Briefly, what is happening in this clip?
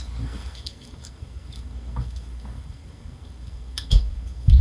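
Packaging being unwrapped and handled: several bursts of rustling and tearing.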